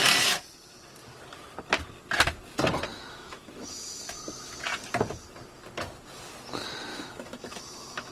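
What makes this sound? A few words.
impact driver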